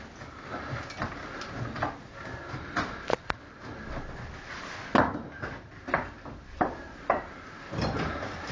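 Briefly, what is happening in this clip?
Irregular sharp knocks and clatter of brick and loose rubble, several loud single strikes with quieter scraping and shifting between them.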